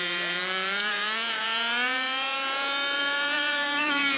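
Brushless electric motor of a large-scale RC car whining at speed, its pitch climbing steadily, then dropping just before the end.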